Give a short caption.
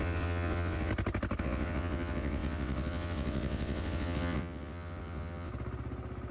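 Mini tractor's diesel engine running hard under load as it climbs, with a fast, even beat of firing strokes.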